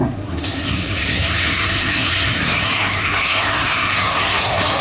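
Water running from a kitchen tap, starting about half a second in and building steadily.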